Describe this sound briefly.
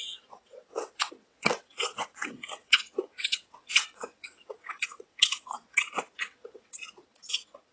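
Biting and chewing crispy-coated McDonald's fried chicken.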